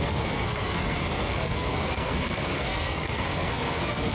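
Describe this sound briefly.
Steady rain falling on a wet concrete slab, an even hiss throughout.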